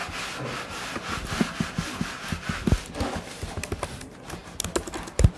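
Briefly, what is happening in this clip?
Typing on a computer keyboard and clicking, irregular key taps and clicks with a few louder strokes, while code is edited.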